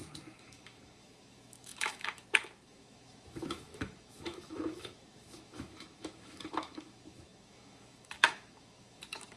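Irregular light clicks and taps of hard cocoa butter pieces being handled and dropped into a plastic container, with a few sharper knocks.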